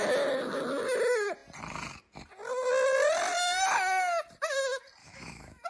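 Boston terrier howling in long, wavering calls: two long howls, the second climbing higher, then shorter ones near the end.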